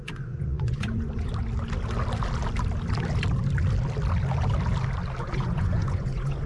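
Small fishing boat moving slowly: a steady low motor hum under a rumble, with water splashing and ticking against the hull.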